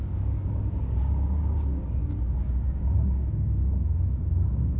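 Steady, loud low rumble of car engines running nearby, with a few faint ticks.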